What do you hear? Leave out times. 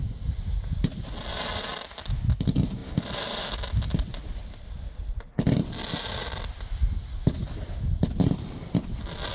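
Professional fireworks display.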